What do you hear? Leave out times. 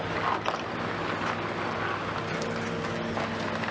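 Heavy truck diesel engine running steadily.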